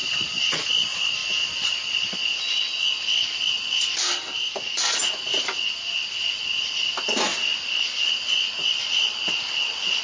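A steady, high pulsing insect chorus, with three sharp knocks: two close together a little under halfway, and one more about two-thirds through.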